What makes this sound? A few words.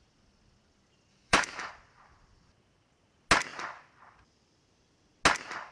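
rifle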